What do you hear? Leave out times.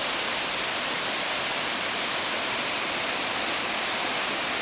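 Waterfall spilling down a broad, sloping rock face into a pool: a steady, even rush of falling water.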